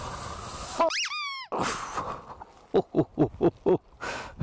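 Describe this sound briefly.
Hard braking on an e-bike.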